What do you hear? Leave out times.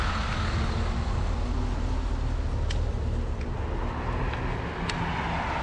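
Road traffic heard from a moving bicycle.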